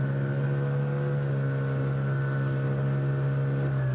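Small boat's outboard motor running steadily at cruising speed. Its tone shifts slightly about four seconds in.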